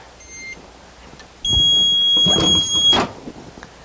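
Hotronix Fusion heat press timer sounding one steady high beep of about a second and a half, marking the end of a five-second press, with a brief clatter of the press releasing under its second half. A fainter short beep comes shortly after the start.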